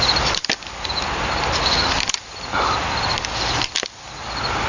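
Handling noise from a rope being tied around the PVC pipe frame of a hoop house: several sharp knocks and rustles against the pipes and plastic cover, over a steady outdoor rumble. A cricket chirps faintly.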